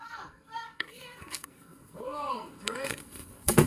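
A person's voice making a few short, quiet wordless sounds, one of them rising and falling in pitch, with a loud sharp knock near the end.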